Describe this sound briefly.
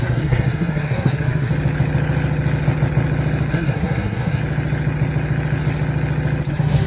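An engine running steadily at idle, a constant low hum broken by scattered light clicks.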